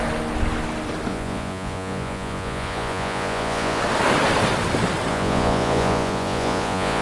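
Ocean surf washing onto the shore, a steady rush that swells as a wave breaks just after the start and again about four seconds in.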